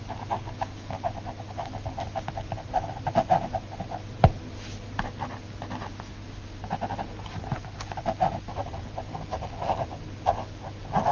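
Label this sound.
pen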